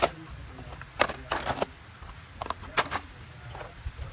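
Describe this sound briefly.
Hard plastic toy vehicles knocking and clattering as they are picked up and dropped into a plastic basket: a string of sharp, separate clicks and knocks over a low rumble.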